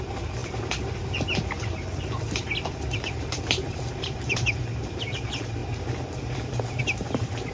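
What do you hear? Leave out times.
A flock of white broiler chickens making soft clucks and many short, high peeps scattered throughout.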